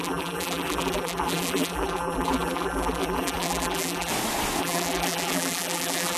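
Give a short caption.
Small rocky mountain stream rushing and splashing over stones in little cascades, a steady, even rush of water.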